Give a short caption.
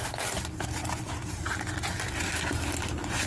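Thin cardboard trading-card hanger box being torn open and handled by hand: scattered crinkles, rips and taps of paperboard over a steady low hum.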